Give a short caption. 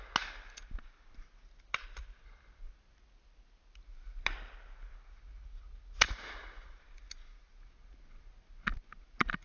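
Repeated shotgun shots from a side-by-side double-barrelled shotgun.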